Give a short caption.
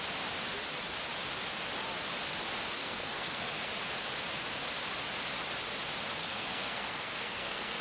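Arvalem (Harvalem) waterfall, close to the plunging water: a steady, unbroken rush of falling water, more hiss than rumble.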